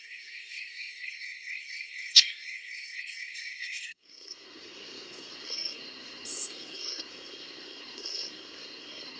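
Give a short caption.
Forest ambience of insects and birds.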